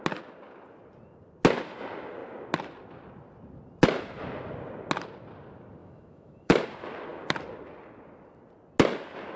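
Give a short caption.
A 16-shot Blue Thriller multi-shot fireworks cake firing shot after shot.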